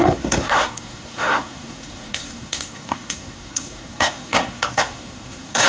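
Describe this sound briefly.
Metal cooking utensils scraping and tapping against a stone-coated nonstick wok as minced garlic is stirred in olive oil.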